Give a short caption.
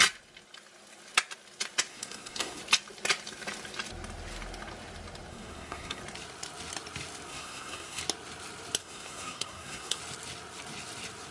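Kitchen sounds: a spoon clinking against a ceramic bowl while stirring a chili-flake sauce, a run of sharp clicks over a steady hum. After the hum stops, an egg is cracked against a frying pan, and later come soft clicks of gloved hands mixing noodles in a metal bowl.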